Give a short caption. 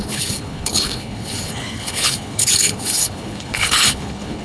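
Small metal trowel scraping and pressing a dry-pack mix of Portland cement and sand, barely damp like wet sand, into a crack in a concrete driveway.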